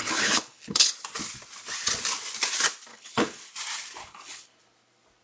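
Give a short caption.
Cardboard jersey box being handled and opened by hand.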